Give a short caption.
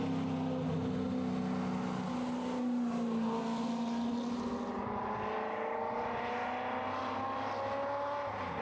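1965 Ford Shelby GT350's 289 V8 engine driven hard, the revs climbing and falling back again and again as it shifts gears and slows for corners.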